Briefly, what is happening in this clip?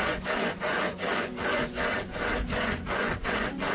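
Overmont pocket hand chainsaw's chain being pulled back and forth through a wooden branch.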